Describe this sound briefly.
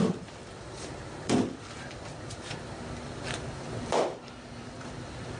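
Homemade wooden war club, cut from an axe handle, striking a wooden chair: five heavy, sharp blows at uneven intervals, with a lighter knock just after the first.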